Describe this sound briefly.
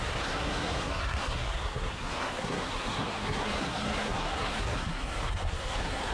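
Sea rushing and splashing along the hull of a Hallberg-Rassy 54 sailboat as its bow cuts through the waves under sail, with wind buffeting the microphone.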